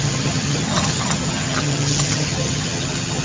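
A motor vehicle engine idling, a steady low hum, with a few faint ticks in the middle.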